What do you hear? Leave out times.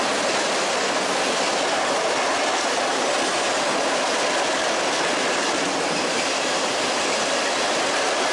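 Two freight trains passing each other on adjacent tracks: steel wheels rolling and clattering over the rails in a loud, steady rush, with a faint high wheel squeal now and then.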